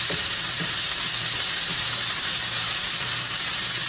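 Diced beef sausage, onions and peppers sizzling in oil in a frying pan, with a few faint taps of a spatula as they are stirred.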